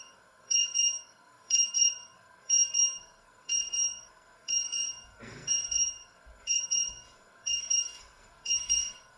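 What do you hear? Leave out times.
Electric hob's timer alarm going off.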